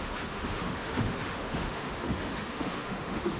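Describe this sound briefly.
Wind buffeting the microphone over the steady wash of waves at high tide.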